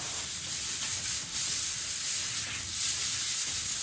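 Steady hissing background noise with a faint low hum.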